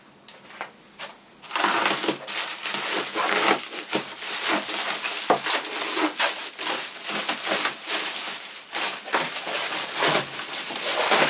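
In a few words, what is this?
plastic wrap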